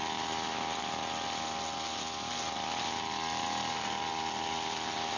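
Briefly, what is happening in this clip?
Backpack brush cutter's engine running steadily at high speed while its trimmer head cuts grass.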